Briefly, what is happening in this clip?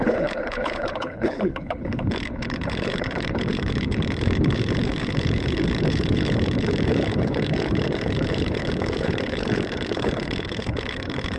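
Mountain bike riding over a dry dirt trail: steady wind noise on the microphone over tyre noise on dirt, with frequent rattles and knocks as the bike jolts over bumps.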